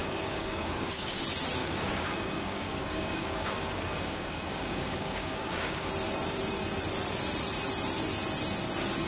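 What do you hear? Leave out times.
Blown-film extrusion line running: a steady mechanical drone with a strong airy hiss, like blowers pushing air.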